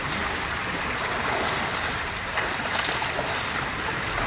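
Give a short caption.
River water running and splashing around a dirt bike as it is pushed through the shallows, with a few faint knocks.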